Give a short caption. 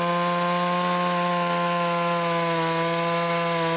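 Small vintage top-handle two-stroke chainsaw revving up and running at full throttle while cutting through a log.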